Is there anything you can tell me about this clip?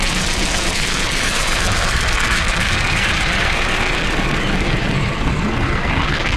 This happened by accident: Some stuck notes in a Vitalum patch with alots delay and white & perlin noise LFOs.